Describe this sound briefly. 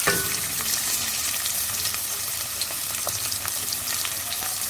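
Chopped onions dropped into hot ghee in a steel pot, sizzling and crackling steadily from the moment they go in. A couple of light knocks sound through the sizzle.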